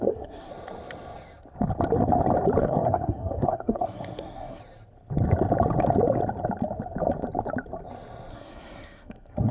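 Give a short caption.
Scuba diver breathing through a regulator underwater.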